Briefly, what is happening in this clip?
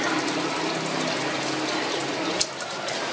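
Steady rain falling, with many individual drops ticking sharply on nearby surfaces.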